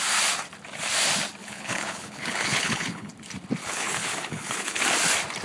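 Sabot sail cloth rustling in repeated swells, about one a second, as the mast is pushed up into the sail's luff sleeve.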